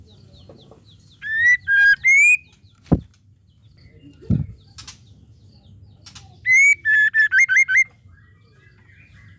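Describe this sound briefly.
Female white-rumped shama giving loud whistled phrases of rising notes.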